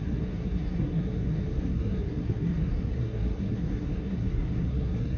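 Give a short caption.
Steady in-flight cockpit noise of a Cessna Citation V: the drone of its twin Pratt & Whitney Canada JT15D turbofans mixed with the rush of air over the airframe, carrying a steady low hum.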